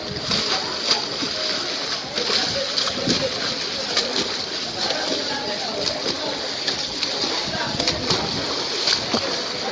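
Choppy sea water splashing and slapping around a swimmer, with irregular sharp splashes every second or two over a steady wash of water.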